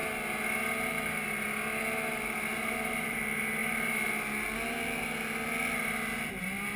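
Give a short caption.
Stock Yamaha Nytro snowmobile's four-stroke three-cylinder engine working hard in deep powder, its revs rising and falling with the throttle.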